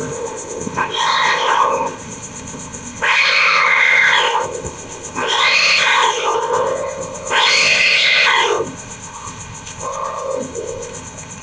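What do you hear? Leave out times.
Domestic tabby cats in a face-off yowling at each other.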